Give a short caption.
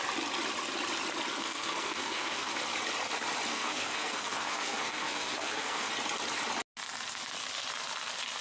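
Steady trickle of water in a small garden stream. After a cut, a louder hiss with crackling that grows stronger: potatoes sizzling on foil over a fire. After another cut, a quieter steady hiss.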